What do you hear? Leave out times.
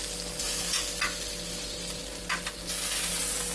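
Pad thai frying in a hot wok: rice noodles, prawns, tofu and dried shrimp sizzling steadily, with a few sharp clinks of the metal spatula against the wok as it is stir-fried.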